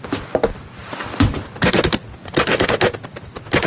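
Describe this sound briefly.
A run of separate small handling sounds.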